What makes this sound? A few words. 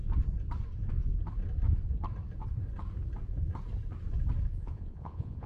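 horse hooves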